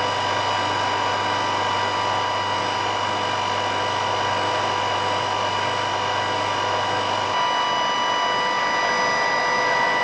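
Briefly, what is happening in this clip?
Electric pump of a Pulcino plate filter running steadily, pushing mead through fine 0.7-micron filter plates.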